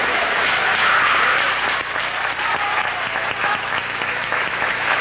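Audience applauding steadily, a dense mass of overlapping claps.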